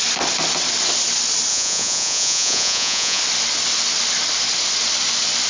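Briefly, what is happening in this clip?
Potato fries deep-frying in hot oil in an open electric deep fryer.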